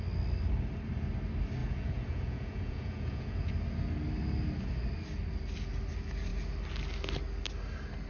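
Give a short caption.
Low engine and drivetrain rumble inside the cabin of a 2012 Dodge Grand Caravan with a 3.6 L V6, rolling slowly in Drive and slowing almost to a stop.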